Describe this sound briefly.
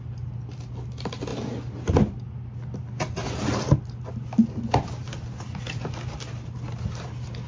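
Cardboard shipping box being cut open with a knife and its flaps worked loose: scraping and rubbing of blade and cardboard.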